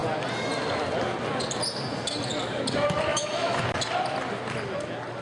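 A basketball bouncing on a hardwood court during play, over the steady chatter and voices of an arena crowd echoing in a large hall.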